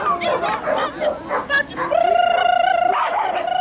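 Kelpie barking and yipping with excitement during an agility run. About two seconds in, a long, wavering high-pitched call begins and holds to the end, with one short break.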